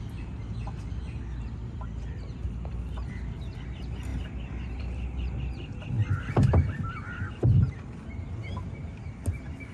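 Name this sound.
canoe knock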